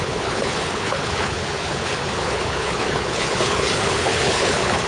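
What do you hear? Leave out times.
Steady rushing of wind across the microphone over rough surf, the heavy seas raised by a typhoon's outer winds.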